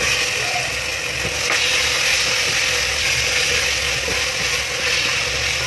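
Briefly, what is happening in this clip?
Chicken pieces sizzling in a steel pot over a gas flame while being stirred with a wooden spatula, the sizzle louder in two stretches during the stirring.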